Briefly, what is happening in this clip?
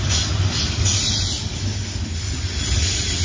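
Loaded coal hopper cars rolling past, steel wheels rumbling and clicking on the rail with some squeal.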